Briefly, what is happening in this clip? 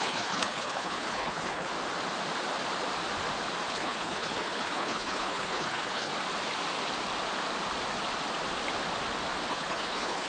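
Shallow river water rushing steadily over a stony riffle.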